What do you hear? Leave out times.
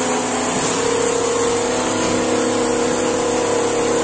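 Richpeace single-head computerized quilting machine running, its needle head stitching.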